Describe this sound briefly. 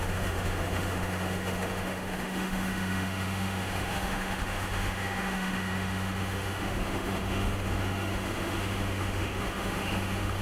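Kubota DC-70 rice combine harvester's diesel engine and threshing machinery running steadily while cutting rice, a loud constant mechanical hum with a low drone.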